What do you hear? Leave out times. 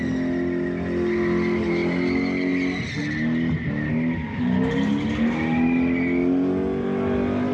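BMW sedan drifting in donuts: the engine revs hard, its pitch rising and falling with the throttle, while the rear tyres squeal steadily against the asphalt.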